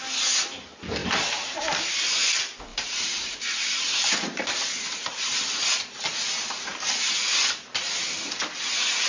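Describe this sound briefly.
Paper backing and masking-tape transfer sheet of a large vinyl wall decal crackling and rustling as it is peeled and handled, with hands rubbing over the sheet against the wall.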